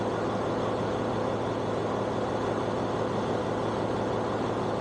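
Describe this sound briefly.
Ship's Wärtsilä diesel engine running at a steady speed: a loud, unchanging mechanical noise over a constant low hum.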